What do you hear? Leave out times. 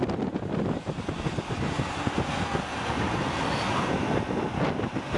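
BMW X6 M's twin-turbo V8 driven at speed on a track, its engine note mixed with heavy wind and tyre rush.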